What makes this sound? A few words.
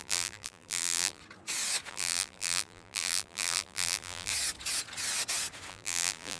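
spray can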